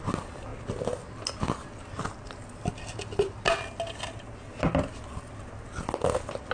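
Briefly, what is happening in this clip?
A person biting off and chewing pieces of the rim of an earthenware matka (clay pot).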